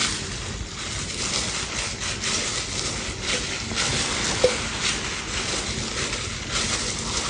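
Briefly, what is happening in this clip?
Hands in disposable plastic gloves kneading rice-flour dough in a glass bowl: a continuous soft crinkling and squishing with many small irregular crackles.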